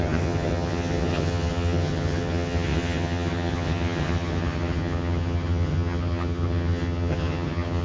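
Downtown street traffic: a steady rumble of passing vehicles, growing briefly louder about two and a half seconds in.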